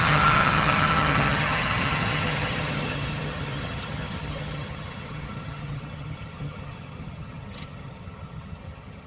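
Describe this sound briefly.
A two-car NSW TrainLink Endeavour diesel railcar set passes on the line and runs away into the distance. Its low engine rumble and wheel noise build up.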